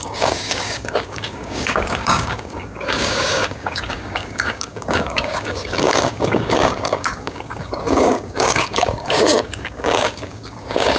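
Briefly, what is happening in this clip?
Close-up eating sounds: many short crunchy bites and chewing at irregular intervals, people eating Korean home-cooked dishes.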